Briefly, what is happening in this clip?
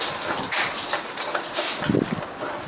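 A rottweiler gnawing and chewing on a whole raw pork shoulder, irregular clicks and crunches of teeth working the meat and skin.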